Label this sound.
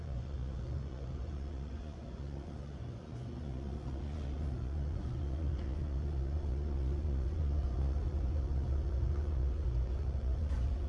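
machinery hum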